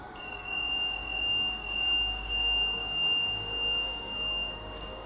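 A single high, steady ringing tone starts about half a second in and holds for some five seconds, like a struck chime or tuning fork. Under it a lower hum swells and fades about once a second.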